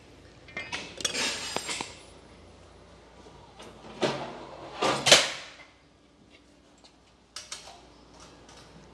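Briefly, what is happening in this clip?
Metal parts and tools clinking and clattering as they are handled and set down, in several bursts.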